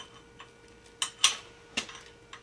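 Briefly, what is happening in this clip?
Scattered, irregular light metallic clicks and knocks from the motorcycle lift jack's controls being worked by hand.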